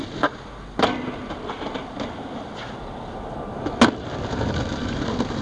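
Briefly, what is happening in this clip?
Skateboard wheels rolling over rough concrete, with sharp clacks of the board.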